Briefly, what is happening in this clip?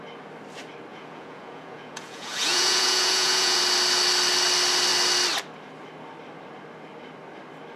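Handheld electric drill spinning a red Scotch-Brite abrasive disc pressed onto a metal gauge panel to engine-turn a swirl pattern.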